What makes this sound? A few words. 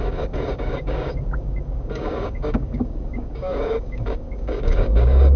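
car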